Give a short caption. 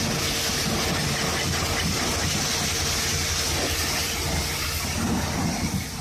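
Pressure washer jet spraying water against a car's sill and wheel, rinsing off snow foam.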